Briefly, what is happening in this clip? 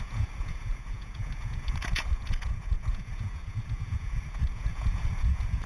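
Wind rumbling unevenly on the microphone of an action camera worn on a pug's back, over waves washing on the shore.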